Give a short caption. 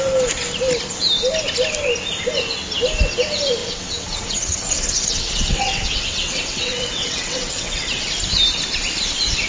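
Outdoor birdsong: small birds chirping and twittering.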